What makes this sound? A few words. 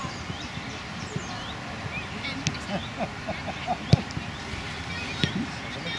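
voices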